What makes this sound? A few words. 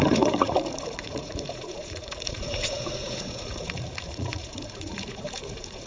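diver bubbles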